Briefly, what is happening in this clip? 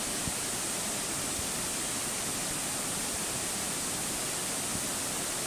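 Waterfall rushing steadily, water cascading over rock in an even, bright hiss, recorded on a phone's microphone.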